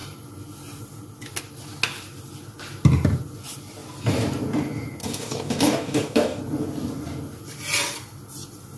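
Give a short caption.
Kitchen handling noises.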